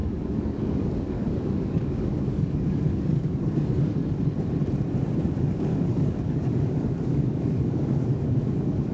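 Steady low rumble in the cabin of an Airbus A320 taxiing on the ground after landing: the jet engines running at low power and the airliner rolling along the taxiway.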